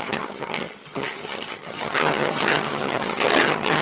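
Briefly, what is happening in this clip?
Mylar-lined grow-tent fabric rustling and crinkling in irregular swells as it is pulled and stretched over the tent's steel tube frame.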